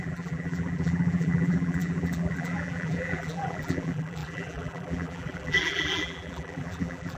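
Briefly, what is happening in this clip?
Road traffic.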